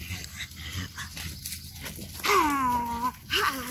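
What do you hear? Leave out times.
Pug whining while it plays rough.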